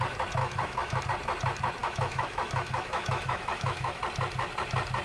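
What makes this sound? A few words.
engine cranking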